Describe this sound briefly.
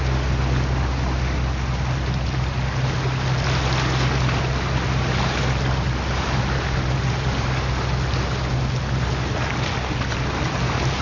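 Steady low drone of ship engines across the water, with the wash of waves and wind on the microphone; the hiss of the wind swells briefly a couple of times.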